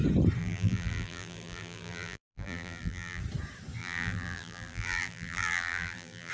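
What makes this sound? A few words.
crow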